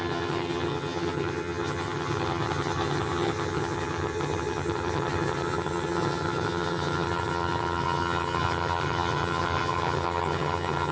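Half-scale Foden steam lorry replica under way: its steam engine and drivetrain running steadily, with a whine that rises slowly in pitch and then levels off.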